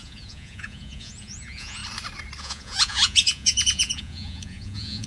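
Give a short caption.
Great-tailed grackle calling: scattered soft chirps.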